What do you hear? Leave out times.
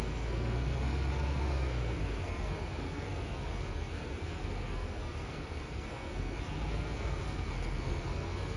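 Interior ride noise of a Scania K320UB city bus: the rear-mounted Scania DC9 diesel engine and ZF automatic driveline running under way with road noise, mostly a low rumble.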